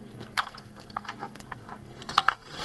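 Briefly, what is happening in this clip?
Small metal fishing-reel parts clinking together as they are dropped and handled in a plastic bag.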